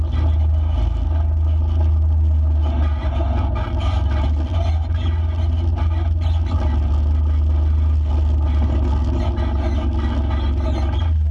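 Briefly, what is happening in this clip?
Off-road vehicle running steadily over a rough dirt forest road, with a heavy low rumble throughout.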